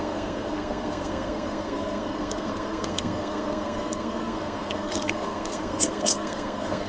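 Steady hum of equipment, with soft crackles and rustles of cotton gauze being wiped over a hedgehog's wound near the end, two of them sharper about six seconds in.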